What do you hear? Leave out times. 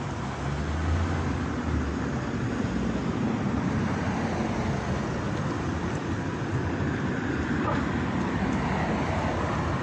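Road traffic.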